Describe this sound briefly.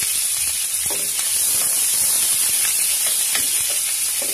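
Sliced onions sizzling in hot oil in a nonstick frying pan: a loud, steady hiss that eases gradually as they fry.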